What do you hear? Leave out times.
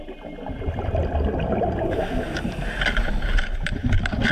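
Muffled underwater water noise against a camera.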